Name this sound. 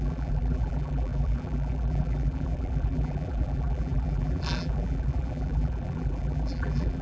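truck engine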